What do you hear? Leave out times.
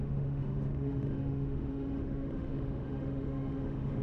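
Renault Clio RS engine heard from inside the stripped, caged cabin, running hard at steady high revs.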